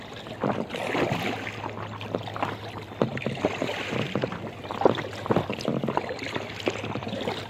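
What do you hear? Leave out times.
Water splashing and lapping around an inflatable kayak as it is paddled, with recurring surges from the paddle strokes.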